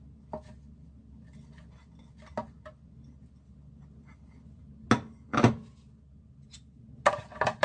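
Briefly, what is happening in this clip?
Metal spoon tossing sliced vegetables and dressing in a plastic bowl.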